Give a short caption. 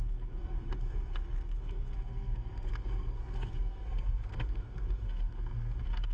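Honda Pioneer 700-4 side-by-side's single-cylinder engine running steadily under way on a dirt trail, with a heavy low drone and frequent small knocks and rattles from the machine bouncing over the rough ground.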